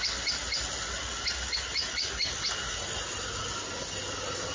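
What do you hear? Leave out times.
Regner gas-fired live-steam tram locomotive running on garden track: the steady hiss of its burner, which has a secondary air hole in its collar, and the rumble of its wheels on the rails.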